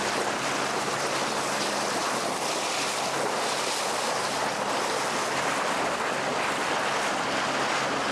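Water rushing and splashing along the side of a small inflatable boat running at speed, with a faint low steady hum underneath. The rush eases shortly before the end.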